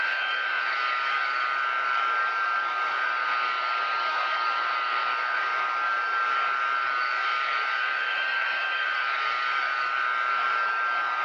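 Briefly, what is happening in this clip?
Pratt & Whitney JT9D-7 turbofan of a Boeing 747-200 running steadily: a loud, even jet rush with a strong whining tone made of several close pitches.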